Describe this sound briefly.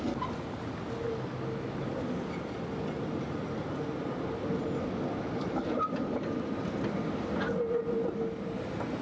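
Valmet-built articulated trams running past on street track.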